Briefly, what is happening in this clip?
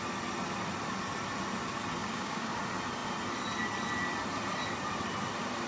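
LPG cylinder factory machinery running: first while a cylinder turns in its fixture and its seam is submerged-arc welded.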